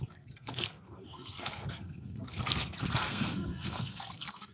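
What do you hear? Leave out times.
Sea water splashing and trickling against the side of a small outrigger fishing boat in choppy water, over a steady low rumble.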